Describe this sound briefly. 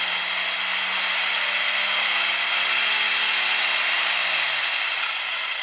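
Oliver farm tractor's engine pulling hard under load against a weight-transfer sled, its note slowly climbing, with a high whine rising alongside.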